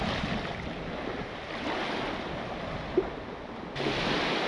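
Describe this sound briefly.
Small waves washing up and draining back over a sandy beach in repeated surges, with wind buffeting the microphone.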